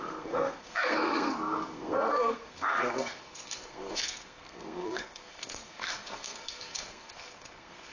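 Two dogs play-growling and yipping at each other in a string of short calls, loudest about one to three seconds in, then softer ones trailing off.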